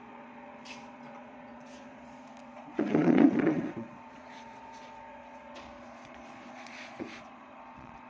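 A wooden, glass-panelled door rattles and knocks in its frame for about a second, starting about two and a half seconds in, as a crawling baby pushes and slaps against it. A few light taps come before and after, over a steady low hum.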